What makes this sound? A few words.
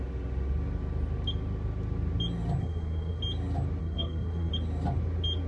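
CNC lathe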